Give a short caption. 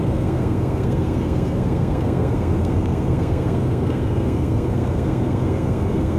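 Steady road and tyre noise with a low engine hum, heard inside a car cruising at highway speed.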